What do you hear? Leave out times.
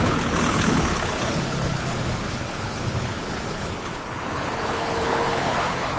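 Historic electric trams running past amid road traffic, the noise swelling and fading as vehicles pass.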